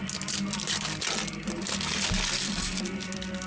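Hands handling trading cards and crinkly card-pack wrappers: a string of short rustles and crinkles, with a soft thump about two seconds in.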